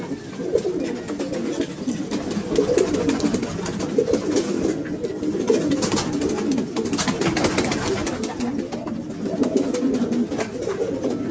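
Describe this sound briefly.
A flock of domestic pigeons cooing together, many overlapping low coos in a continuous chorus, with scattered light clicks.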